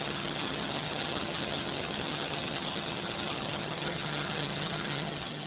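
Steady outdoor rushing noise, even and unbroken, with a faint low hum about three and a half seconds in.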